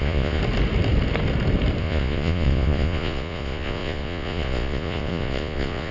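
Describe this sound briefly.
Wind rushing over the microphone with tyres rolling over a gravel path, a steady rumbling noise with no engine tone.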